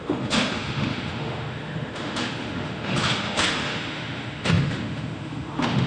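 Irregular sharp clacks of inline hockey sticks and puck on the rink, about seven in all, the loudest near the start and about halfway through, each echoing briefly in the hall.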